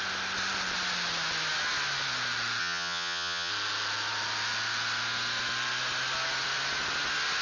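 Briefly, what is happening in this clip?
Onboard sound of an F2000 formula car's four-cylinder engine, held to about 5000 rpm by a glitch.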